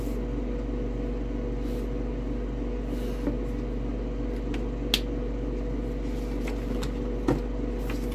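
Steady low electrical hum with a few faint clicks and taps of small items being handled, the sharpest about five seconds in and another about seven and a half seconds in.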